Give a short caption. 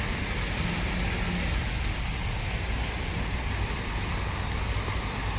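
Steady rain falling, an even hiss with a low rumble underneath.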